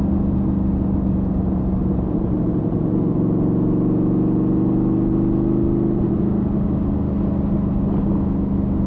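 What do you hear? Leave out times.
2007 Honda VFR800 Interceptor's V4 engine and exhaust under way on a ride. Its note climbs with the throttle and falls back several times.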